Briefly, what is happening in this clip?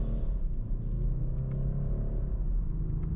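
Turbocharged 2.0-litre inline-four of a BMW 430i Coupe accelerating under throttle, heard from inside the cabin.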